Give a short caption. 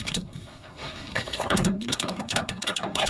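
Ratchet tie-down strap being cranked tight: quick runs of sharp metal clicks from the ratchet buckle with each stroke of the handle, cinching the strap down on the load.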